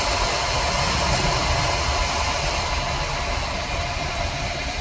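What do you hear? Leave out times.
Piranha solution (concentrated sulfuric acid with hydrogen peroxide) fizzing steadily as it oxidizes a paper towel and gives off oxygen, with a faint steady tone underneath.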